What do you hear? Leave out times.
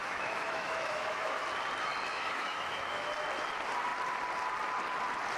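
Theatre audience applauding steadily, with a few whoops rising above the clapping.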